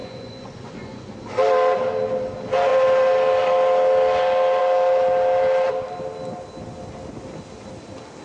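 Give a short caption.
A train's multi-note chime horn sounding the grade-crossing signal: two long blasts, one short and one long. Before the blasts there is the steady rumble of the train running.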